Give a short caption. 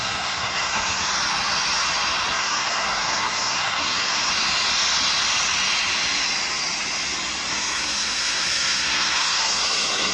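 Twin Garrett TPE331 turboprop engines of a Dornier 228-212 running at low taxi power, a loud steady turbine whine mixed with propeller noise.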